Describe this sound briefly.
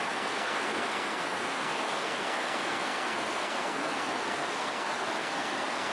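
Rushing water of a river cascade, a steady even rush with no breaks.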